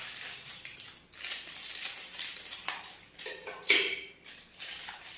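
Plastic Maggi noodle packet crinkling and rustling as it is snipped open with scissors and handled, with crushed dry noodle pieces tipped out into a plastic bowl. The loudest crackle comes about four seconds in.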